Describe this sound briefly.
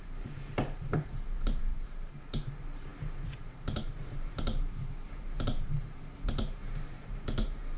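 Clicking of a computer mouse and keyboard.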